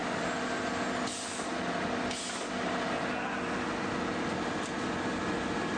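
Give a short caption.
Three-spindle CNC router running and cutting MDF door panels: a steady, loud mix of spindle whine and cutting noise. Short compressed-air hisses break in several times, and faint high whines rise and fall now and then.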